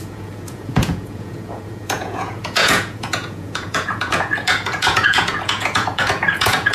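A teaspoon stirring a green juice in a stemmed drinking glass, clinking quickly and repeatedly against the glass from about four seconds in. Before that come a dull knock about a second in and a sharp clink near three seconds, the loudest sound.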